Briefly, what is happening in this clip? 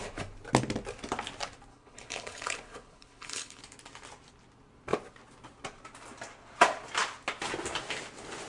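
Plastic wrap being torn and crumpled off a sealed trading-card hobby box.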